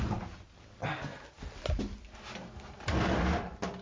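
An old wooden sliding door dragged along its track in several rough, jerky scrapes and knocks.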